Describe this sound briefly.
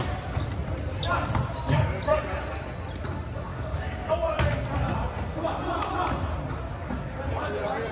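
Indoor volleyball rally in a gym hall: repeated sharp smacks of hands striking the ball, shoes squeaking on the hardwood floor, and players' voices calling out, all echoing in the hall.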